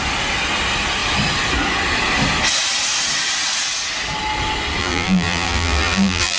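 Steam-hauled train of vintage wooden-bodied coaches pulling out, the coaches rolling past close by behind an SR U Class 2-6-0 steam locomotive. A louder hiss of steam swells twice, about two and a half seconds in and again near the end.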